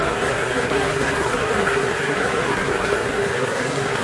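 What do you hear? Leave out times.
Open-top safari vehicle driving along a dirt track.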